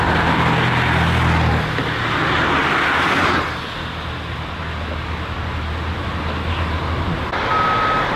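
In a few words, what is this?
traffic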